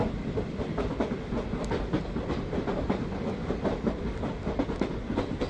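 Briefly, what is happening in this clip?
Passenger train coaches running along the track, wheels clattering over rail joints above a steady rumble, heard from aboard the train.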